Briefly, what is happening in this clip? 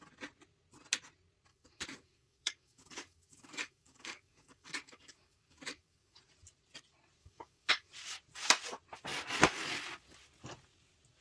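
Knife chopping peeled orange segments on a glass cutting board.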